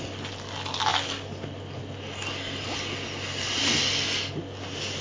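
A person chewing a mouthful of toast topped with chocolate sprinkles, with faint crunching and mouth noises.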